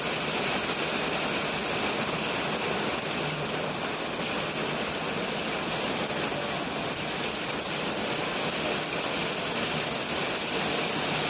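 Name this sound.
rain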